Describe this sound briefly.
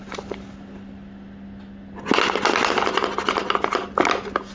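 Wheat flour pouring from a crinkling paper bag into a stainless steel mixing bowl. It starts with a few scattered clicks.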